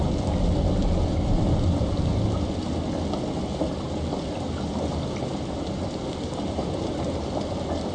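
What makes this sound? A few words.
thunderstorm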